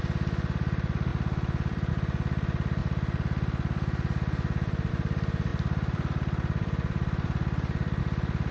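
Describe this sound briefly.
TroyBilt Bronco lawn tractor's 19 hp Kohler Courage engine idling steadily.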